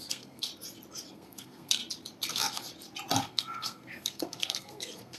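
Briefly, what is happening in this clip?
Eating sounds: irregular crisp bites and chewing of a fried spring roll and fried rice eaten by hand, with a faint steady hum underneath.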